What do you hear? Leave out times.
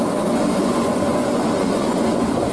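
A pair of Freightliner Class 86 electric locomotives hauling a container freight train past.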